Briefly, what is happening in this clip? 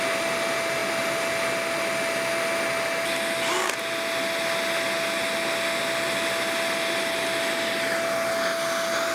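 Shop vacuum running steadily with one strong whine, its nozzle held at the hole to suck up metal shavings while a cordless drill bores through the roof sheet metal.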